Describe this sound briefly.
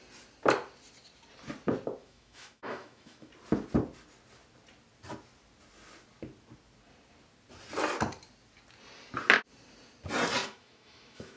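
Small objects, among them a glass reed diffuser, a book and a phone, being set down and slid on a wooden desktop: a string of separate knocks and clacks with a few longer scraping rubs, broken now and then by abrupt dead gaps.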